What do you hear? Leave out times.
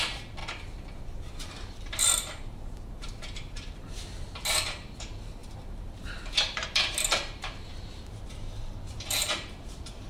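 Socket ratchet clicking in short runs and metal tools clinking as bolts on an engine's muffler bracket are worked, over a steady low hum.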